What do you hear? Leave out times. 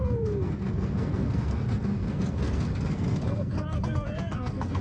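An SBF Visa steel roller coaster running along its track, with a loud steady rumble of wind and track noise on the on-ride camera. The rider's voice cuts through.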